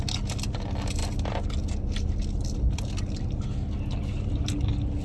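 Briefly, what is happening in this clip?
A person chewing and crunching food close to the microphone, with irregular small crackles and clicks, over a steady low hum.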